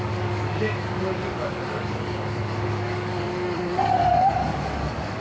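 Bumblebee buzzing at eggplant flowers: a steady hum for about four seconds, then a louder, higher-pitched buzz lasting about half a second, with a steady low hum underneath.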